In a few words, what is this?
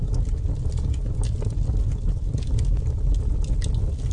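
gas burner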